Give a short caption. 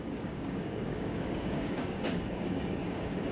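Suburban train running along the track, heard from inside its vestibule: a steady rumble and rattle from the running gear, with wheels clicking over rail joints.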